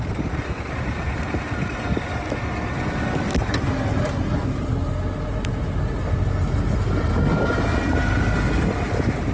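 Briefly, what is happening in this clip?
Engine of an open-topped military vehicle running steadily as it drives along a gravel track, heard from on board.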